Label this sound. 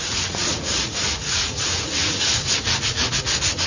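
countertop scratching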